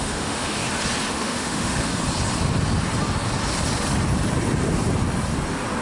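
Eurocopter EC135 P2+ twin-turbine helicopter running on the helipad for take-off: a steady rush of turbine and rotor noise over a low, uneven rumble of rotor wash on the microphone.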